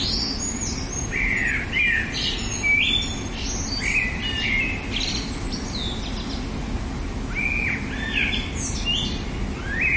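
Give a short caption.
Songbirds chirping and calling in clusters of short high chirps and trills, with brief lulls, over a steady low background noise.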